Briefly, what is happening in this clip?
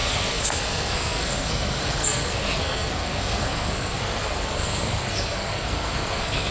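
Backyard songbirds calling.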